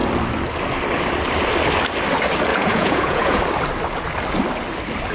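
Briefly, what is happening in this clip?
Sea waves washing against shoreline rocks, a steady rushing noise that swells and eases, with wind on the microphone.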